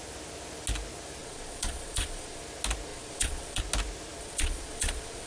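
Keys tapped on a computer keyboard: about ten separate, unevenly spaced clicks, over a steady low background hum.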